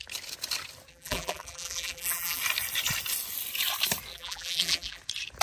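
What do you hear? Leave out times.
A thin jet of water spraying over wet gravel in a perforated metal sieve, with pebbles clicking and scraping as a gloved hand moves them.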